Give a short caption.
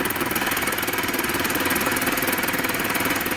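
A few sharp clicks and knocks of metal on the machine vice.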